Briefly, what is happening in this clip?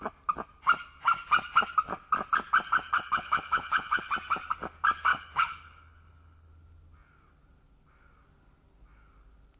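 White-tailed eagle calling.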